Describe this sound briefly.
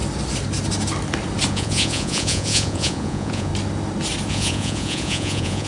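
Paintbrush rubbing wet acrylic paint over paper in repeated circling strokes, a faint scratchy brushing. A low hum pulses evenly underneath.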